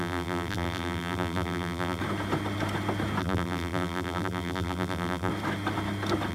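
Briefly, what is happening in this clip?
Beko front-loading washing machine tumbling a wet load of towels on a hot cottons wash: a steady low motor hum with the slosh and patter of water and fabric in the drum.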